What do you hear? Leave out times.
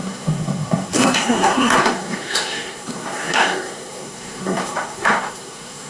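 Metal clicks and clinks of a spanner working on a radiator valve's compression nut as it is tightened onto 15 mm copper pipe: a handful of separate knocks.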